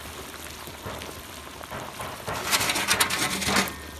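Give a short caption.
Whole turkey deep-frying in a large steel pot of hot oil.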